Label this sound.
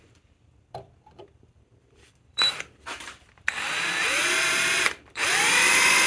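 drill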